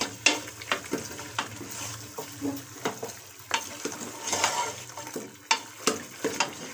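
Wooden spoon stirring meat and marrow shank bones browning in oil in an aluminium pressure cooker: irregular knocks of spoon and bones against the pot over a faint sizzle.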